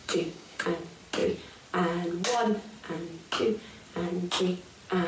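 Hand claps, about two a second, marking the beats and half-beats of a slow three-in-a-bar rhythm, with a louder clap about every three seconds on the first beat of each bar. A woman's voice counts "1 and 2 and 3 and" along with the claps.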